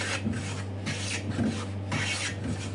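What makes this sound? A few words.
hand plane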